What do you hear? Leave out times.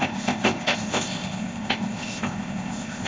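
Hot oil sizzling faintly on a cast-iron tawa as a halved onion on a skewer is rubbed over it.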